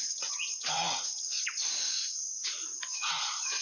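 Steady high-pitched drone of insects in forest ambience, with scattered bird chirps. A man gives a short grunt or cry about a second in.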